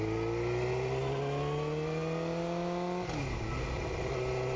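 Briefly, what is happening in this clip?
2002 Suzuki GSX-R750's inline-four engine pulling away from a stop and accelerating.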